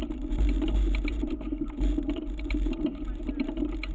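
Wind rumbling on an action camera's microphone as a mountain bike climbs a gravel track. Irregular clicks and rattles come through, typical of tyres crunching over loose stones and the bike shaking.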